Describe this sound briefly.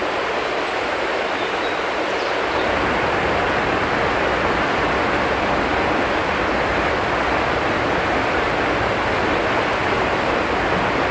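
Steady rush of flowing river water, the Six Mile Water.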